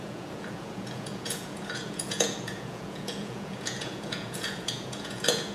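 Scattered light clicks and taps of small hard objects, with two louder knocks, one a little over two seconds in and one near the end, over a low steady hum.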